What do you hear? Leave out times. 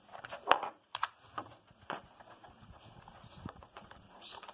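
Hands working on the bar nut and studs of a Stihl MS 194 T chainsaw: scattered light metal clicks and clinks.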